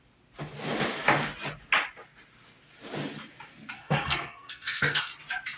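Scraping, rustling and knocking from hands-on installation work at a wall-mounted exit light, ending in a run of sharp clicks and knocks.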